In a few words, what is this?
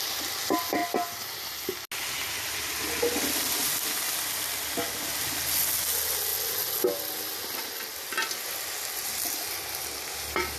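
frying food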